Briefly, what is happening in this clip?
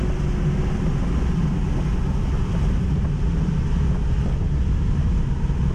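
Cabin noise inside a 2018 Tesla Model 3 Mid Range RWD at track speed: steady, loud road and tyre roar with wind noise, and a faint steady high tone over it.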